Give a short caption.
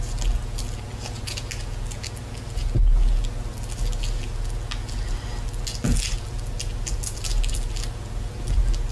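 Card mould boxes being peeled and torn off set silicone moulds by hand: scattered rustles, small knocks and clicks.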